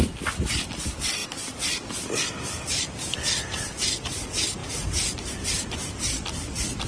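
Rhythmic rasping strokes, something rubbed or scraped by hand about three times a second, running steadily.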